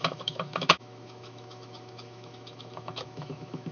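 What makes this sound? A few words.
fork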